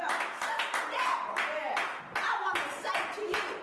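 Hands clapping about three times a second, not quite evenly, under a woman's loud preaching voice.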